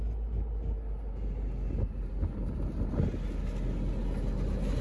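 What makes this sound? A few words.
diesel locomotive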